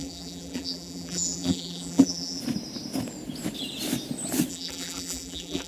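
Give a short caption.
Wild birds chirping and singing.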